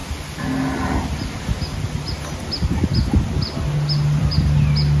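Red Brahman cattle mooing: a short call about half a second in, then a long, low moo starting about three and a half seconds in. A faint high chirp repeats about twice a second behind it.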